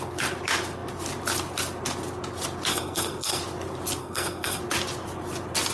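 A deck of reading cards being shuffled by hand: a run of quiet, irregular card snaps and clicks.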